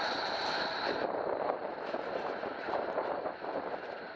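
Bombardier Flexity Berlin low-floor tram passing close by on street track: a steady high whine with rolling noise that cuts off suddenly about a second in, then a rougher rolling rumble with a few knocks, fading as it moves away.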